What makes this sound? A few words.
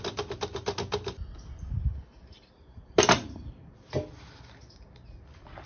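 mandoline slicer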